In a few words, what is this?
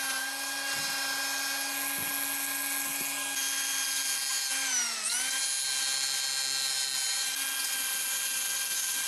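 angle grinder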